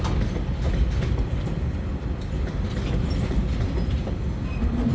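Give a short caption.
Container wagons of a freight train rolling slowly past, wheels clacking over rail joints with some wheel squeal.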